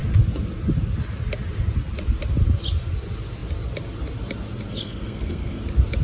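Small plastic beads clicking and ticking against each other and a clear plastic tube as they are poured in a few at a time. A short high chirp repeats every two seconds or so.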